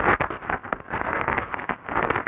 Sound effects > Objects / House appliances
Error TV Noise 2
Error, Noise, Radio, TV